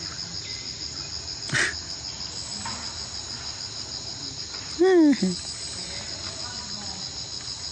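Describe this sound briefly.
Steady chorus of insects, a continuous high buzz. A few short, falling voice-like calls cut across it.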